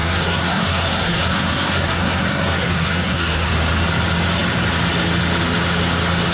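Heavy truck engine idling steadily, a low, even hum under a constant rushing noise.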